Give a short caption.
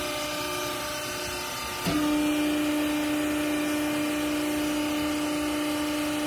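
Hydraulic baler's electric motor and pump running with a steady whine.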